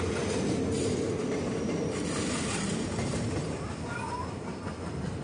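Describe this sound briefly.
Passenger train coaches of the Kollam–Chennai Egmore Express running along the rails, heard from on board: a steady running rumble, with the wheels clicking now and then over rail joints.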